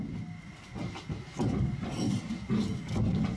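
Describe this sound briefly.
Wooden 2x4 cage panel and its steel L brackets being fitted onto a wooden frame in a pickup bed: about six irregular knocks and thuds of lumber and metal bracket against wood.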